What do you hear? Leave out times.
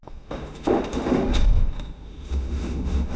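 Wooden paddle pop sticks (craft sticks) clicking and rustling against each other as they are handled and threaded onto a wire.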